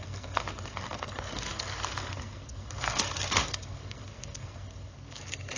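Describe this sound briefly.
Clear plastic bag crinkling and rustling as fresh noodles are shaken out of it.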